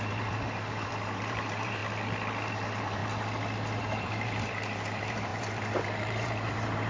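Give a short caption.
An engine running steadily at idle, with a constant low hum.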